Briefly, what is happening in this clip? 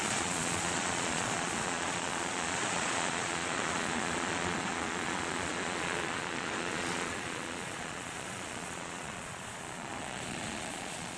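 Ocean surf breaking and washing up a sandy beach.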